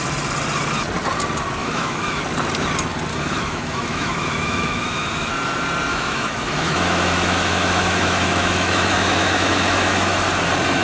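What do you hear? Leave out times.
Motorcycle engine running while riding, its pitch changing a few times with throttle and gears, under a steady rush of wind noise.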